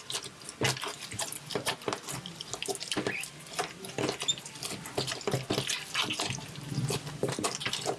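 Wet slime being squished and kneaded by hand: a dense, irregular run of sticky squelches and crackles.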